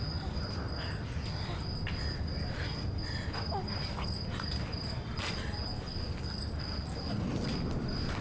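A cricket chirping in a continuous high, finely pulsed trill over a steady low rumble, with a soft low thump about seven seconds in.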